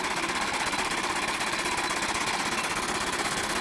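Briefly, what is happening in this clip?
Live-steam 2-inch scale Burrell Thetford Town showman's engine running under way in third gear: a steady, rapid, repetitive chuff of the exhaust and clatter of the motion.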